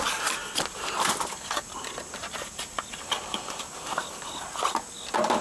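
Irregular light clicks and knocks of tools and parts being handled and set down on an air-conditioner condensing unit.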